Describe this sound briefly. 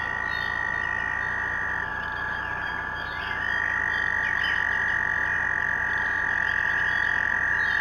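A chorus of frogs trilling: long, unbroken high trills, two or three overlapping at slightly different pitches.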